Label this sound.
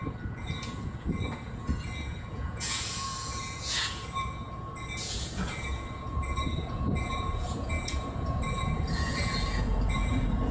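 freight train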